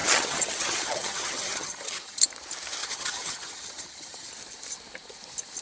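Footsteps and rustling in grass as coonhounds are walked on a lead and turned loose. After about two seconds this drops away to quieter night air with a few scattered clicks.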